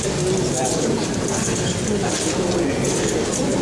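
Indistinct low murmur of voices in a meeting hall, with light rustling and clicking throughout.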